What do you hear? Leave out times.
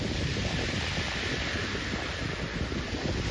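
Ocean surf breaking and washing up the beach in a steady rush, with wind buffeting the microphone.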